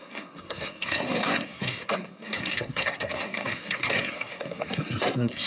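A new immersion heater being screwed by hand into the threaded boss on top of a hot water cylinder: irregular ratchet-like clicking and grating of the pasted, PTFE-taped threads as the head is turned.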